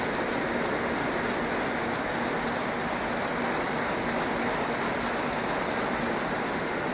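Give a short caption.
910SK II terry towel rapier loom running at speed: a steady, fast mechanical clatter of the reed beating up and the rapiers inserting the weft.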